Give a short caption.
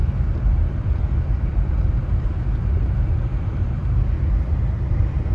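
Steady low rumble of a car driving on a snowy road, tyres and engine heard from inside the cabin.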